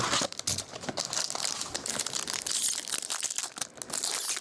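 Plastic shrink-wrap crinkling and cardboard scraping and rustling as a trading card box is cut open and its contents pulled out, a dense run of short irregular rustles.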